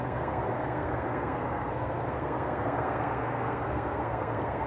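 Steady outdoor background rush, low and even, with no distinct events.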